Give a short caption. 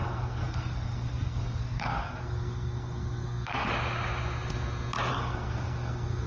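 Baseballs smacking into leather gloves during a game of catch.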